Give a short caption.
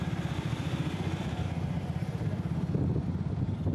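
Road traffic heard from a motorcycle in slow city traffic: a steady engine and traffic rumble.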